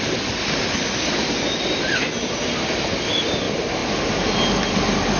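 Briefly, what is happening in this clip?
Passenger train carriages rolling past through the spray of a burst water pipe: a steady hiss of spraying water over the train's rumble.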